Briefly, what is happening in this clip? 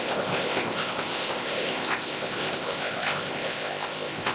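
Steady din of machinery and background voices in an exhibition hall, with a few short clicks scattered through it.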